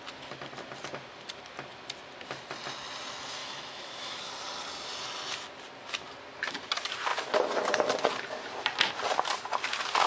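Hobby knife blade drawn through paper-faced foam board, a low scratchy hiss with small ticks. From about six and a half seconds in, louder irregular crackling and rustling as the cut foam board pieces are handled and pulled apart.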